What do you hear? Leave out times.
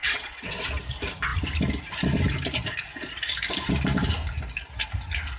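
Shallow water splashing in a plastic tub as a hand stirs through a mass of small crabs, with many sharp clicks and scratches of shells and legs against the plastic.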